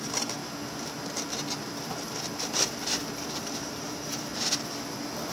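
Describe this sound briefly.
A hamster's claws scrabbling and scratching on a cardboard box and its foam packing as it climbs about: irregular light scratches and taps coming in short flurries.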